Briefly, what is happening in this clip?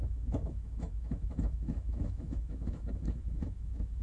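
Irregular light clicks, knocks and rattles of interior parts being handled and fitted back into place in the rear cab of a Toyota Tacoma, over a steady low hum.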